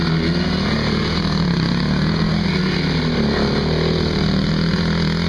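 Quad bike (ATV) engines running at a steady pitch under way, a continuous buzz.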